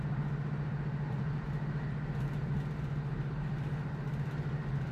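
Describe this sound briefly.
Cabin sound of a Class 156 Sprinter diesel multiple unit under way: a steady drone from its underfloor Cummins diesel engine over wheel-and-rail rumble.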